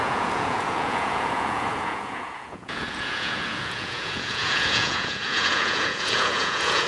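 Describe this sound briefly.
Jet engines of a four-engined Boeing 747 landing: a loud rush with a whine that slowly eases as it slows down.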